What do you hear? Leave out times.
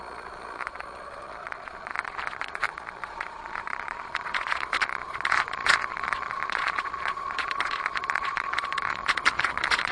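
A 1/10 scale RC monster truck's motor and drivetrain whining as it drives over a dirt track, recorded by a camera mounted on the truck. The whine slowly rises in pitch, over dense crackling and rattling from the tyres and chassis on the rough ground.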